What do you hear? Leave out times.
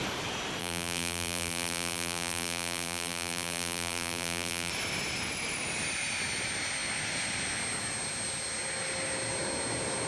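Handmade kerosene-fuelled turbojet engine with a new 8+8-blade compressor wheel running steadily: a loud rushing roar with a high turbine whine.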